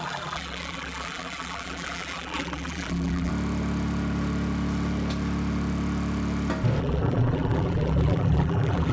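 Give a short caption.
Corded DeWalt reciprocating saw cutting through the steel beams of a mobile home frame, with a Honda portable generator running.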